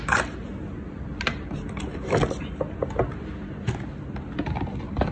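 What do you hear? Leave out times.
Watch packaging being handled and unwrapped: a box slid out of its cardboard sleeve and a plastic wrapper crinkled and pulled away. It comes as scattered rustles, crinkles and small clicks.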